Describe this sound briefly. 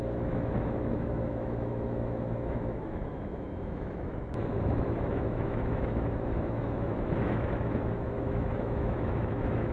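Motor scooter's small engine running steadily while riding, over road and wind noise.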